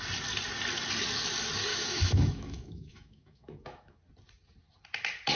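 Bathroom sink tap running for about two and a half seconds, with a loud thump near the end of the flow. A few short clicks and clatters follow near the end.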